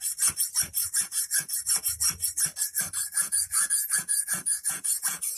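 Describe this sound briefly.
Hand file rasping back and forth on the tip of a 2.5 mm stainless steel wire, in quick even strokes with a few short pauses, sharpening the point of a hook.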